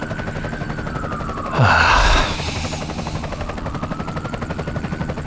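Police siren wailing slowly up and down in the distance, with a man's sharp gasp about one and a half seconds in.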